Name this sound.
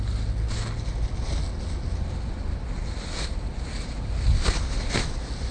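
rumble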